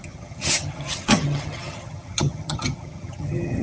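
A few light clicks and knocks as a screw is set into a cabinet door hinge, then near the end a cordless drill/driver starts turning slowly with a low, steady hum as it begins driving a countersunk flathead screw through the hinge.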